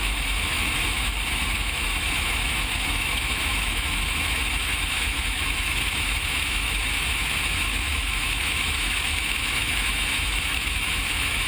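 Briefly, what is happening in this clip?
Cessna 180 floatplane's piston engine and propeller running steadily: an even, loud noise with a low hum beneath and a strong hiss, holding constant with no change in power.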